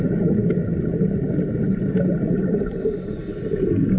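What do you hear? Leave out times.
Underwater scuba-diving sound: a steady low rumble.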